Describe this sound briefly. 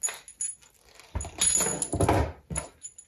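Side cutters cutting through thick RG213 coax cable.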